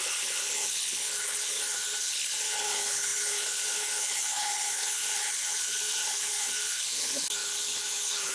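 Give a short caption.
Electric angle grinder with a sanding disc running and sanding the edges of pine boards: a steady high motor whine over the hiss of the abrasive on wood.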